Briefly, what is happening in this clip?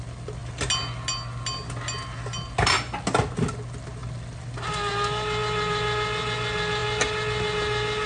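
Cooking utensils clink and knock against a pot.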